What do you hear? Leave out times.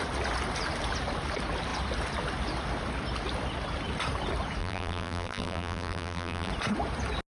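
A dachshund paddling through shallow river water: steady water sound with a few short sharp clicks. After a cut, wind rumbles on the microphone over open water.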